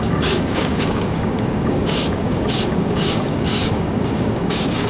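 Grayscale art marker stroking across drawing paper: a run of short, quick scratchy strokes in small irregular groups with brief pauses, as an area is shaded with hatching.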